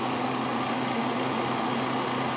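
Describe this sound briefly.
Electric heat gun running steadily: an even rush of blown air over a low, constant motor hum.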